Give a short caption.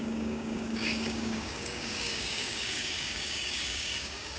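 Forge air blower running with a steady hiss, with a few single sharp knocks.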